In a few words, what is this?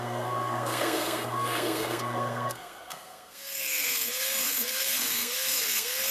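angle grinder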